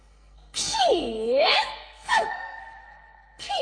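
A Yue opera performer's stylized vocal exclamation. The pitch swoops down and back up in one long cry, then comes a brief glide, a quieter held tone, and a second swoop near the end.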